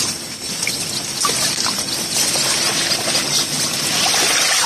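Water sloshing and trickling with plants rustling as a person in waders moves through a flooded, reed-grown field, with a few small clicks and a louder rush of sloshing and rustling near the end.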